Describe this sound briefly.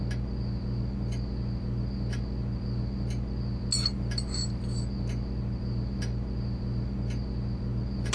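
A spoon clinks against a china plate a few times.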